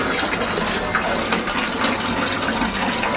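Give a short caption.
A thin stream of spring water running from a metal spout into a water-filled stone basin, a steady splashing trickle.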